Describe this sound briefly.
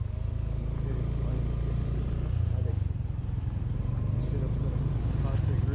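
Engine drone and road noise of a vehicle driving slowly, heard from on board. The engine note shifts in steps several times as the speed changes.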